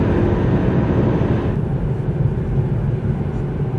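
Road and engine noise inside a moving car's cabin: a steady low rumble with a hiss of tyres over it. The higher hiss drops away a little under two seconds in.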